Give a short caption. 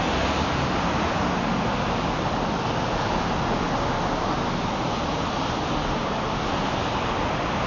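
Rain and traffic on a wet city street: a steady wash of noise.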